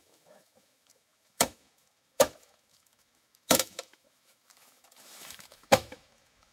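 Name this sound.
chopping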